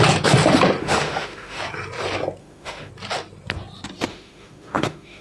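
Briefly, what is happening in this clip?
Rustling and crinkling of a cotton T-shirt and its plastic and paper packaging as the shirt is handled and unfolded, in irregular bursts.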